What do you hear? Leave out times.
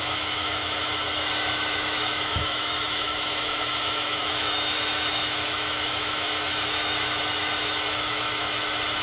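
Heat gun blowing steadily with a fan whine as it shrinks the tubing of a solder-seal wire joint.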